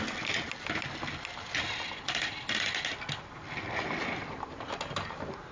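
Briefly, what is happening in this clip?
Plastic toy train track parts being handled and fitted back together: scattered clicks and rattles of the Trackmaster Castle Quest bridge piece being put back in place.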